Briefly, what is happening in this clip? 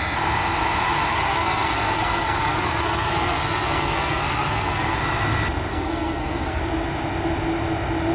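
Jet airliner engines running at a distance.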